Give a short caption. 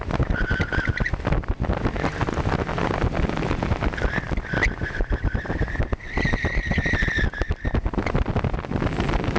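Honda S2000's 2.2-litre four-cylinder engine running through a fast autocross run, heard from the open cockpit with a loud rush of wind and road noise.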